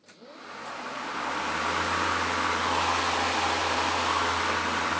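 Ryobi 40-volt brushless 20-inch battery lawnmower switched on with a click, its motor and blade spinning up over about a second and a half and then running at a steady hum.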